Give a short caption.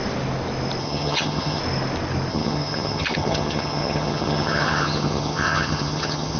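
Outdoor harbour-side ambience: a steady high insect drone over a low hum.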